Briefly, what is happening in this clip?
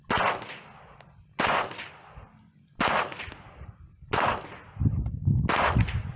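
Smith & Wesson M&P 15-22 semi-automatic rifle firing .22 LR Remington Golden Bullet rounds.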